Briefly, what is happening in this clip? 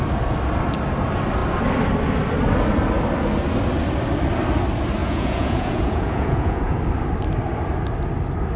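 Steady wind on the microphone and surf at the beach.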